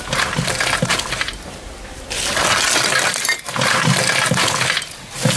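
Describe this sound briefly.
Lumps of charcoal poured from a metal pail into a clay brazier, clattering and clinking. It starts lightly.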